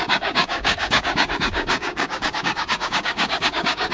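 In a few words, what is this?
bee brush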